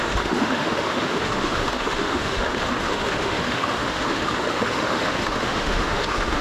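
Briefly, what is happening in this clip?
Steady rushing of water flowing along a canal.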